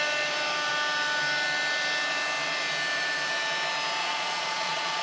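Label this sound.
heat gun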